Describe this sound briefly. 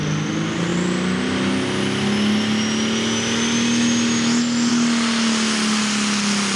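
Super Pro Farm pulling tractor's turbocharged 540-cubic-inch diesel engine at full throttle pulling the weight-transfer sled.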